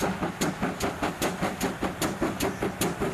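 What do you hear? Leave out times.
Steam locomotive working hard past.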